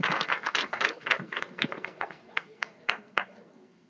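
Audience applause thinning out to a few scattered hand claps and dying away about three and a half seconds in.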